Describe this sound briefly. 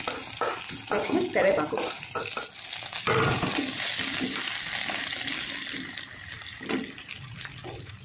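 Chopped onions sizzling as they fry in hot oil in a non-stick pan, stirred with a wooden spatula. A few short knocks come early.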